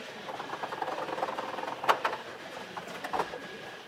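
Hands working on a 3D-printed plastic airframe: a run of quick small clicks and rattles, then one sharp click about two seconds in, with a few scattered knocks after.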